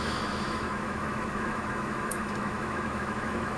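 Steady low hiss with a faint electrical hum, and one faint tick about two seconds in.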